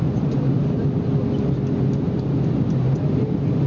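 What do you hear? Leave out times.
Steady cabin roar of an airliner in descent, engine and airflow noise heard from a window seat, with a faint steady hum and a few light ticks.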